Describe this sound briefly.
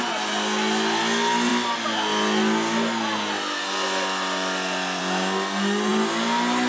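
Car engine revving hard at high rpm during a burnout, with the hiss of spinning, smoking tyres.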